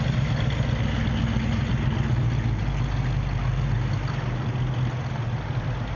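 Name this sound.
car engine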